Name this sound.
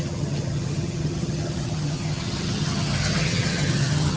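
engine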